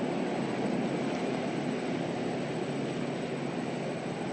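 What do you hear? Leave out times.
Steady, even outdoor background noise, mostly low and mid in pitch, with a thin steady high tone throughout.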